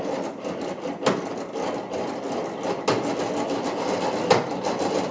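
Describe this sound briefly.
Clayton Boyer-design wooden mechanical calendar and orrery, with purpleheart and Brazilian cherry gears and maple levers, running through a day advance after its lever is thrown with a click. Continuous wooden clattering of gears and levers.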